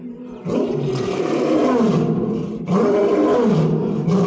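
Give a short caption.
African lion roaring.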